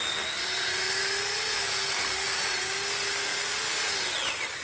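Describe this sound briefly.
Chainsaw cutting into a standing tree trunk, a felling cut.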